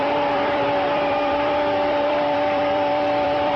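A Spanish-language football commentator's drawn-out "goooool" goal call, one long shout held at a steady pitch over stadium crowd noise.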